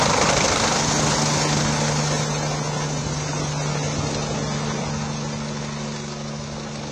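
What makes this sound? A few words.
helicopter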